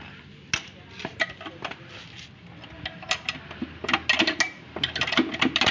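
Hand tools on a dismantled Daihatsu Espass engine: one sharp metallic click about a second in, then from about four seconds on rapid runs of metal clicks and clinks as a bolt is worked with a long wrench.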